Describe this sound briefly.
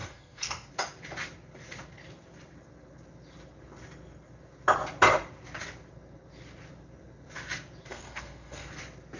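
Kitchen clatter of dishes and utensils being handled: scattered knocks and clinks.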